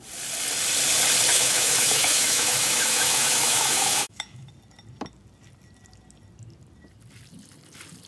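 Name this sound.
running water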